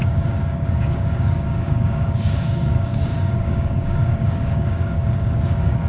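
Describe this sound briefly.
A small electric motor running with a steady hum and a constant whine.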